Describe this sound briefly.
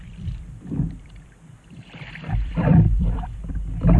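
Wind rumbling on the kayak's deck-mounted microphone with scattered splashes of water against the hull.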